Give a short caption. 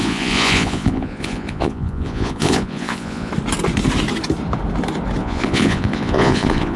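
Scattered clicks and knocks from objects being handled and set down on a workbench.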